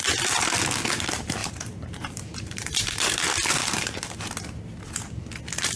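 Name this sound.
foil wrapper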